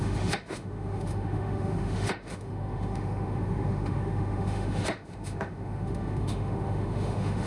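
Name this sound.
knife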